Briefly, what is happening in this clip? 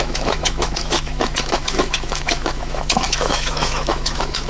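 Close-miked chewing and crunching of crispy breadcrumb-coated fried chicken: a run of small crackles and clicks with a few louder crunches.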